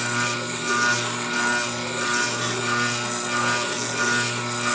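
Tormek wet grinder running with its steady motor hum while a hand plane blade grinds against the turning stone, the grinding swelling and easing regularly as the blade is slid across the wheel.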